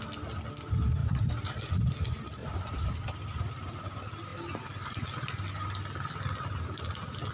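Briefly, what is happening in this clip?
Squid sizzling on a wire grill over a fire.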